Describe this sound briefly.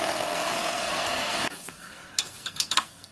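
Milling machine running.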